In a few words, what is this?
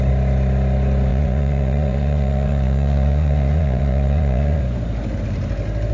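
outboard motor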